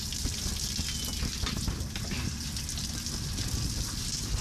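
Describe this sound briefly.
Seawater streaming and dripping off a rusted car wreck hoisted from the trawl, falling onto the steel deck as many small irregular ticks and splashes over a low steady rumble.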